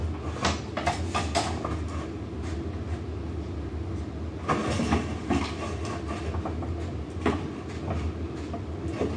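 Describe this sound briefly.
Irregular clatter, taps and knocks of door sweep strips and their plastic packaging being handled on a floor.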